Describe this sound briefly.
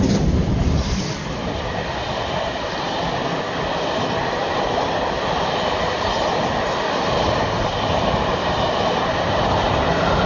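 LNER B1 4-6-0 steam locomotive working uphill.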